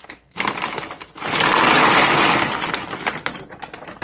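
Frozen raw shrimp poured from a plastic bag into a pot of boiling water. The bag crinkles, and the frozen shrimp clatter and splash into the water in a dense rattle, loudest about two seconds in, before it tapers off.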